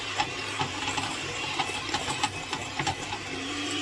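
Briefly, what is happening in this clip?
Electric mixer running in a bowl of butter, icing sugar and cream, whisking them into a white chocolate filling, with scattered clicks.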